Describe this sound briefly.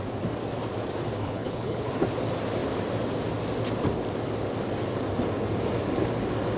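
Surf and choppy water with wind buffeting the microphone, under the low drone of boat engines running through the waves. A few short sharp slaps break through.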